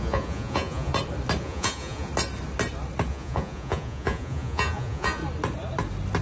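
Steel pry bars striking and scraping at the rim of a cast-iron manhole cover, a quick run of sharp metallic clanks, about two to three a second, as the stuck lid is worked loose.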